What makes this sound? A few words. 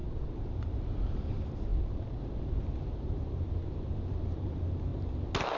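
gunshot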